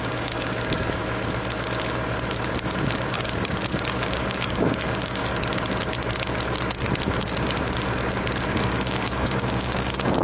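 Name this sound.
grass fire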